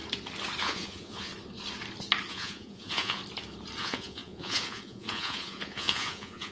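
Raw mutton pieces being mixed by hand with spices in a stainless steel bowl: soft, irregular squishing and rubbing, with a few light knocks against the bowl.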